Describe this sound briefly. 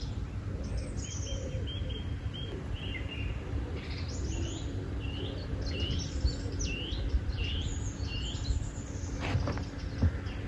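Several birds singing and chirping, with short calls repeated all through, over a low steady rumble.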